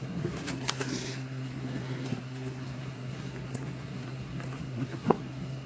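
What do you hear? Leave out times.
A steady low hum runs throughout, with scattered light clicks and knocks over it.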